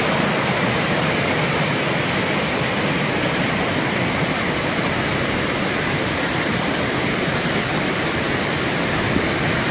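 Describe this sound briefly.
River water rushing over rocks in whitewater rapids and cascades, a loud steady rush with no let-up.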